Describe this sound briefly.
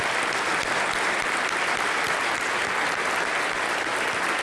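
Audience applauding: dense clapping that starts at once and slowly fades away.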